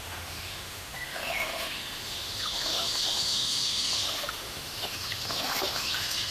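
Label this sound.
stream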